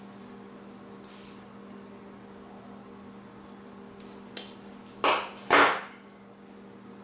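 Two short, loud scraping clatters about half a second apart, a little past halfway, from hand tools stripping the ends of a length of hookup wire and being set down on the table. Otherwise only a few faint clicks over a low steady hum.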